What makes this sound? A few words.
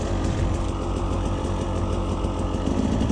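motorcycle engine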